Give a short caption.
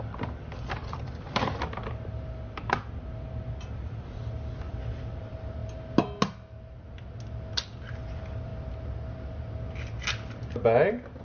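Raw ground meat being emptied from a plastic bag into a stainless steel dog bowl and handled in it, with bag rustling and scattered knocks and clinks of the metal bowl.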